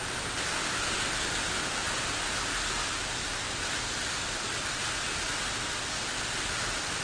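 Steady, even rush of a heavy storm's wind and rain, near hurricane strength.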